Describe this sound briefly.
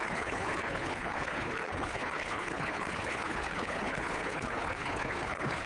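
Large arena audience applauding, a steady, dense clapping that does not let up.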